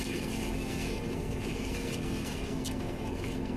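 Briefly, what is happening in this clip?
Steady low hum of a parked car's engine idling, heard from inside the cabin.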